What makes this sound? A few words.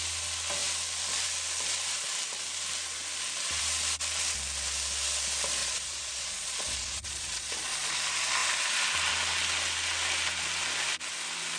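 frying pan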